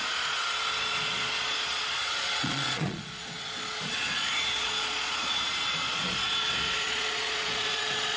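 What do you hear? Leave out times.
Large electric cattle clippers running with a steady, even buzz while shearing a calf's long, shaggy coat.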